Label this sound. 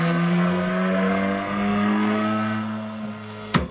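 car engine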